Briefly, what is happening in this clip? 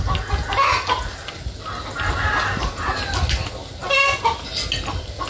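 Chickens clucking with a rooster crowing, among scattered sharp clicks and knocks from a homemade fishing reel's crank being turned and handled.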